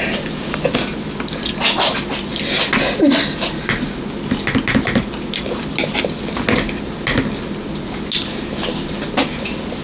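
Spoon and cutlery clicking and scraping against a plastic bowl and a plate during a meal: a scatter of short clicks and a few sharper knocks.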